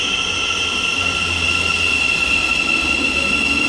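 Thameslink Class 700 electric multiple unit rolling slowly along the platform as it comes in to stop, with a steady high-pitched whine over a low rumble.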